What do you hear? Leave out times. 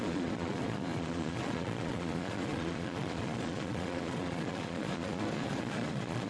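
A JR East 485-series electric joyful train passing close by.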